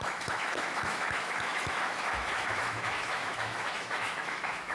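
Audience applauding, with a few loud single claps close to the microphone in the first two seconds; the applause thins out near the end.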